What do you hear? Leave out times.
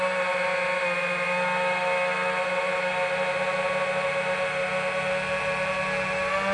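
FPV drone's electric motors and propellers whining steadily.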